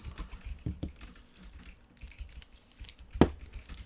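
Trading cards and plastic card holders being handled and set down on a table: scattered light clicks and taps, with one sharp click about three and a half seconds in.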